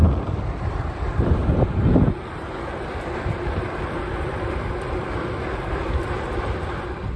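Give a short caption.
Wind rushing over the microphone of a camera moving along the road.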